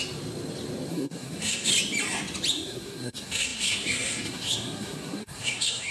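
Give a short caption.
White-cheeked starling calls.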